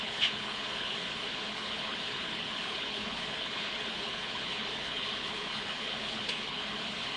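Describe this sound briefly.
Steady background hum.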